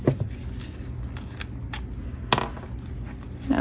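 A few light clicks and taps from hands handling a paper-covered journal and small craft supplies on a tabletop, over a low steady hum.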